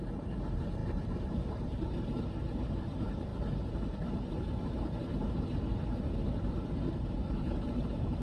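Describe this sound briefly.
Steady engine and tyre noise heard inside a moving car's cabin, a continuous low rumble with no sudden events.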